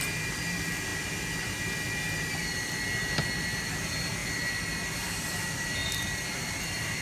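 Steady workshop machinery noise, an even hiss and hum with a faint high whine, and one sharp small click about three seconds in.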